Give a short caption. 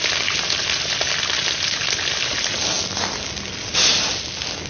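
Chicken pieces sizzling in a pan over a wood fire.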